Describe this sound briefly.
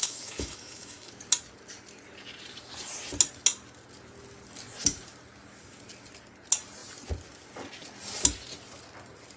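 A hose-fed steam iron being pressed along fabric seams on a padded table and set down and picked up again.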